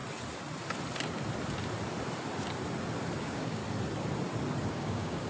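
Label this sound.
sea waves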